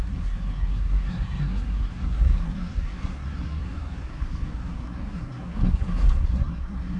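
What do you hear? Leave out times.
A vehicle driving along a street: engine and road noise under a heavy, uneven rumble of wind on the microphone, with a couple of knocks.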